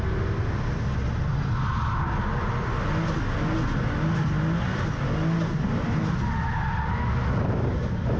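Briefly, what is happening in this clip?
Race car's engine running hard, heard from inside the car on track, with tyres squealing in short stretches several times as it slides.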